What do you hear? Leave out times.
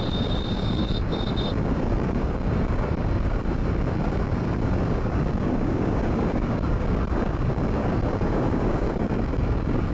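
Steady wind rush on the microphone over the road and engine noise of a Hero Honda Karizma's single-cylinder four-stroke motorcycle engine cruising at speed.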